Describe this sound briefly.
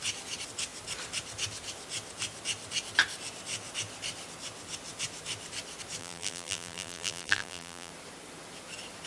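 A handheld vegetable peeler scraping the fuzzy skin off a gold kiwi in a run of short, quick strokes.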